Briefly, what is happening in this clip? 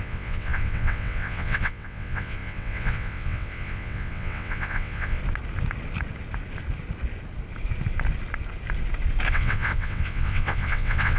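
Mountain bike riding fast down a dirt and stony trail: wind rumbling over the microphone, tyres crunching on loose ground, and the bike clattering with many short knocks over bumps.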